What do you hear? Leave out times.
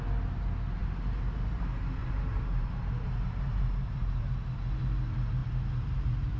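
A motor vehicle running steadily with a deep, even rumble and no revving, with faint voices in the background.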